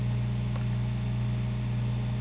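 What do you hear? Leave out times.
Steady low electrical hum with a faint hiss underneath, unchanging throughout.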